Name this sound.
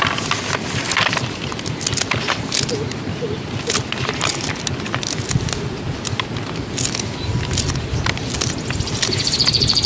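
bird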